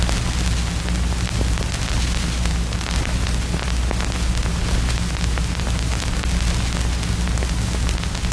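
Steady low hum and hiss with scattered crackles and pops: the surface noise of an old film soundtrack, imitated for a vintage look.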